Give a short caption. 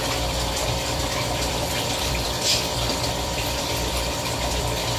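Steady low mechanical hum with an even hiss and a faint steady tone, broken by a few brief faint ticks.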